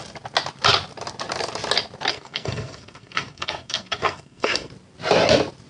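Big Shot die-cutting machine being hand-cranked to cut paper with dies, giving an uneven series of clicks and knocks as the plates go through the rollers. There is a sharp knock about half a second in and a louder clatter near the end.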